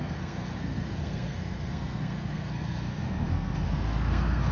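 Cabin noise of a MAZ-105 articulated city bus under way: a steady engine drone with road noise. About three and a half seconds in, the low engine rumble swells and grows louder.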